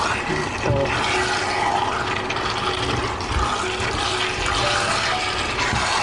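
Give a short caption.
Chicken, red pepper and onion stir-fry in a thick oyster sauce sizzling and bubbling in a nonstick frying pan as a spatula stirs it, with a few knocks of the spatula against the pan.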